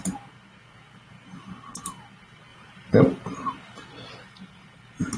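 A few scattered sharp clicks of a computer mouse, a second or more apart, with one short vocal sound about two and a half seconds in.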